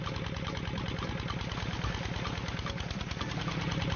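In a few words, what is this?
engine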